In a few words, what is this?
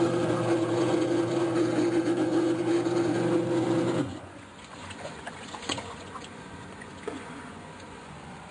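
machine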